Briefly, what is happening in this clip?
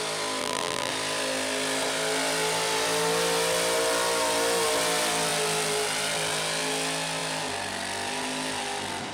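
Engine of a two-wheel-drive C-cab pulling truck running hard under load as it drags a weight sled.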